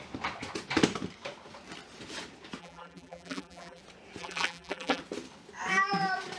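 Cardboard shipping box being opened by hand: taped flaps pulled apart and folded back, a run of rips, scrapes and knocks, the sharpest about a second in. About six seconds in, a young child gives a brief high, wavering whine.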